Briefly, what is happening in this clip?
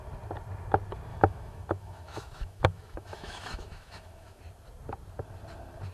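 Muffled knocks and clicks of a small camera being handled at the sea's surface, over a low rumble.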